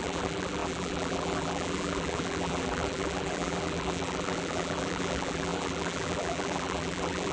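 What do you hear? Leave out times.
Waterfall pouring down a rock cliff: a steady, even rush of falling water.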